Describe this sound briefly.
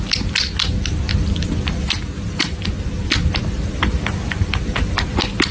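Kitten suckling milk from a feeding bottle's teat.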